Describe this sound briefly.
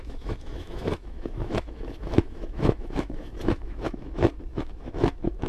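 A person biting into and chewing big mouthfuls of frozen purple shaved ice close to a lapel microphone. The crunching is dense and irregular, with sharp cracks now and then.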